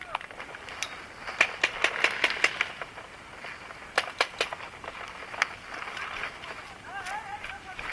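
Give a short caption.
Paintball markers firing in quick strings of sharp pops, some close and some farther off.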